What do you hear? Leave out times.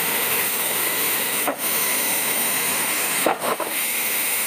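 Old bandsaw blade sawing lengthwise through a thick slab of dry log.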